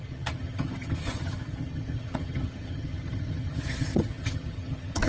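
Plastic slotted spoon scraping and tapping against a stainless steel pan while boiled squid is scooped out of the boiling water, over a steady low rumble from the boiling pot on the gas burner. Scattered light clicks, one sharp knock about four seconds in, and a quick cluster of clicks near the end.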